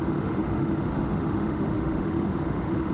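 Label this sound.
airliner cabin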